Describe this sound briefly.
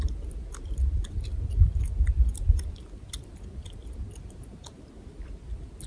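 Close-up gum chewing, the mouth working the gum softly, with sharp gum pops now and then.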